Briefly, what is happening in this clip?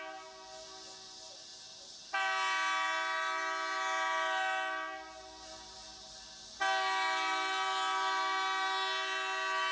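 Diesel locomotive air horn sounding the grade-crossing signal: long, long, short, long.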